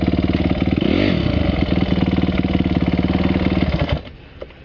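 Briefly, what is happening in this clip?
Dirt bike engine running steadily at low speed.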